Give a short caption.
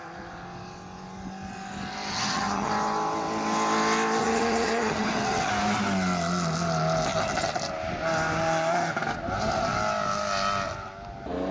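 Rally car at full throttle, getting louder as it approaches, the engine note rising and falling through several gear changes.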